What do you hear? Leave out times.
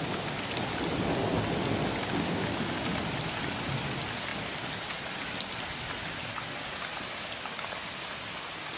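Heavy rain falling steadily, with scattered sharp hits of single drops.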